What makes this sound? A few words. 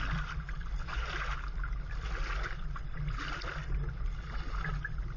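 kayak paddle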